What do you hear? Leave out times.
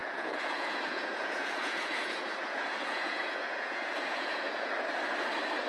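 Freight cars of a manifest train rolling steadily past at track speed: tank cars, covered hoppers and boxcars, their steel wheels making a continuous clatter on the rails.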